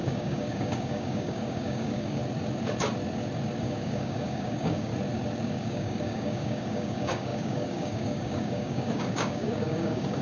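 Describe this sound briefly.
Steady hum of bakery machinery, with sharp knocks now and then as dough is cut and handled on a steel worktop.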